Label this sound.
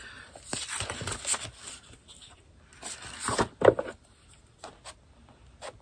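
paper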